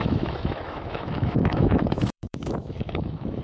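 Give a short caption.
Wind buffeting an action-camera microphone over the clatter of a mountain bike riding a rough trail: tyre noise with many small knocks and rattles.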